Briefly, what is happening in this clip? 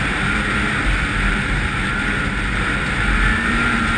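Ski-Doo 800 snowmobile's two-stroke engine running at speed, its pitch rising and falling again and again as the throttle changes, over steady wind and track rush.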